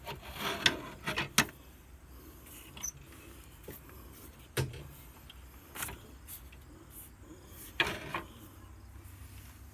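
Metal cockpit hardware being handled on a steel sailboat: a few sharp clunks and short rattles of a stainless handle and lever knocking against their fittings, over a steady low rumble.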